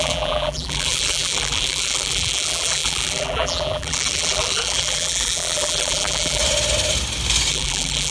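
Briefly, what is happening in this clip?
Small electric RC stunt car running on asphalt.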